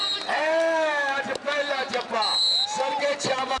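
A man's voice calling match commentary in long, drawn-out phrases that rise and fall. A short, high, steady tone sounds about two and a half seconds in.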